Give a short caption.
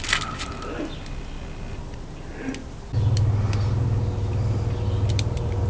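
A few small sharp clicks of fingers handling tiny metal parts of a model locomotive's motor (its brush and spring).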